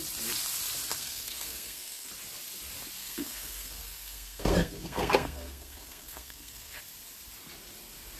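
Chopped garlic sizzling in hot mustard oil in a frying pan, a steady hiss as it fries and is stirred. Two sharp knocks against the pan come about four and a half seconds in.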